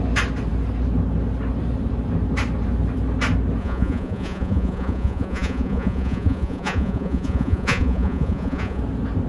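Banvil/Envirofan Silver Line industrial ceiling fan turning, with a steady low hum and a light click about once a second.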